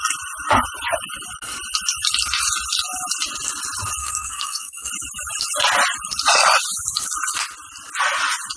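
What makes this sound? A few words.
sizzling oil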